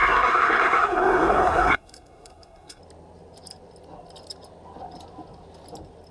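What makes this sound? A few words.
belt sander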